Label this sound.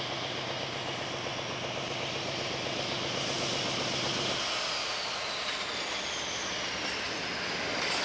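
freight train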